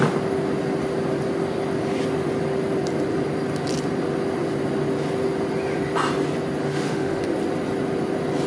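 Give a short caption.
Steady electric hum of an ice cream roll machine's refrigerated cold plate running, with a couple of light clicks and taps from the utensils.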